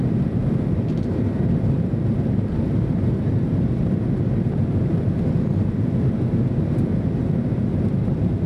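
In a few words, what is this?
jet engine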